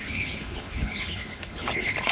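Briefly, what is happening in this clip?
Birds chirping and calling, over a faint trickle of juice pouring from a tap into a glass of ice.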